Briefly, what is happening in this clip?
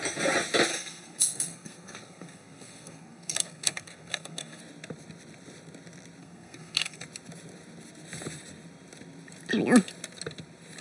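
Scattered metal clicks, clinks and light scrapes of pliers gripping and turning out a timing-belt tensioner and its stud.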